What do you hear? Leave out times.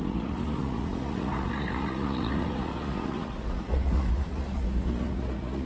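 Motorcycle engine running and road noise heard from on board while riding in traffic, with the engine note rising and falling.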